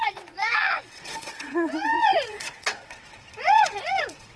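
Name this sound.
child voice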